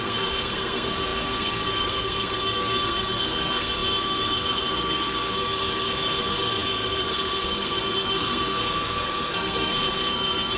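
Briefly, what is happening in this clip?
Power drill boring a hole in the stainless steel spreader body, a steady whine under load.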